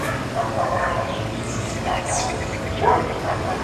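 A dog barking a few short times in the distance, with birds chirping.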